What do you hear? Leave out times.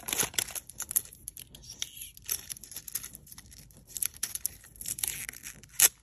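Clear plastic wrap being peeled and torn off an oil stick by hand, crinkling and crackling irregularly.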